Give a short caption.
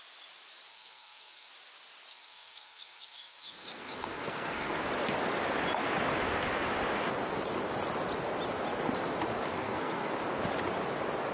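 A steady high insect buzz with a few faint chirps.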